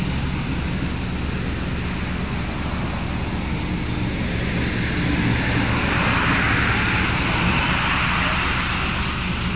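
Road traffic: vehicles passing on the road, their tyre and engine noise rising and falling, with the loudest pass about five to nine seconds in over a steady low rumble.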